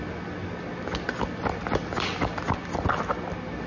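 A deck of tarot cards being shuffled by hand: a run of quick, irregular card clicks and slaps starting about a second in.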